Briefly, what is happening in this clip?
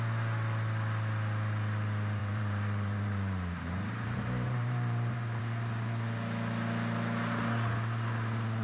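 Toyota GR86's 2.4-litre FA24 flat-four through a GR Performance dual exhaust, heard at the tailpipe under acceleration on the highway.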